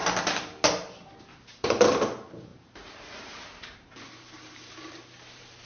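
Plastic food-storage containers and their lids clattering as they are handled and set down. A quick run of clicks is followed by a sharp click about half a second in and a louder clatter about one and a half seconds in, after which only a faint low hum remains.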